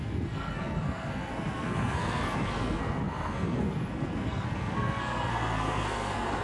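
Orthodox church bells ringing, several bells at different pitches sounding together so that their tones overlap and hang on, over a low, uneven rumble.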